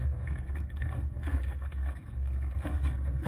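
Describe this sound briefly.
Wind buffeting the microphone in a constant low rumble, over water rushing and splashing along the hull of a Laser sailing dinghy driving through choppy waves.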